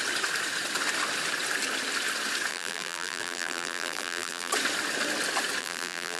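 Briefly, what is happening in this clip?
Water trickling steadily into a garden pond, with a few sharp slurps as fish take floating food at the surface.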